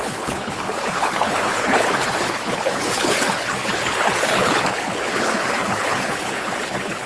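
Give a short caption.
Fast-flowing, flooded river rushing steadily.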